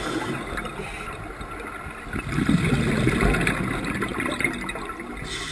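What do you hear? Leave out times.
Open-circuit scuba diver breathing on a regulator, heard through an underwater camera housing.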